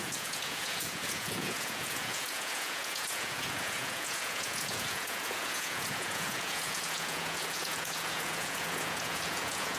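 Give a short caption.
Steady rain falling on grass, a paved path and puddles, with many close drops ticking sharply through the hiss.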